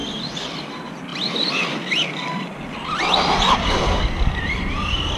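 Brushless electric motor of an Arrma Typhon 3S RC buggy whining as it is driven, the pitch rising and falling with each burst of throttle, with a longer rising whine in the second half as it accelerates.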